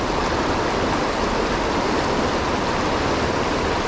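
Fast-flowing river current rushing steadily, with one short click just after the start.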